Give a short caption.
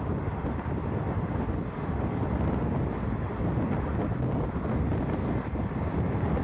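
Passenger train running at speed, heard at an open coach window: a steady low rumble of wheels on the rails, with wind buffeting the microphone.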